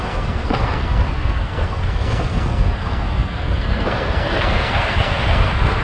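Wind buffeting the microphone with a steady low rumble, over small waves washing against the rocky shoreline.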